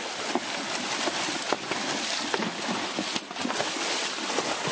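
Horses wading through a shallow creek: steady rough rushing and splashing of water, broken by many small knocks, with wind buffeting the microphone.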